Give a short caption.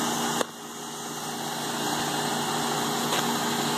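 A machine running steadily nearby: a constant mechanical hum with a few fixed low tones that does not change.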